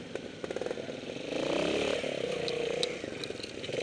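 Trials motorcycle engine close to the microphone, chugging at low revs, then revved hard in surges about one and a half seconds in and again near the end. A few light clicks come through as the bike struggles on a steep slope and goes down.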